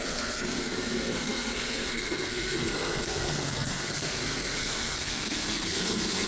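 Model train running along the track: a steady whirring, rushing noise with a few faint ticks.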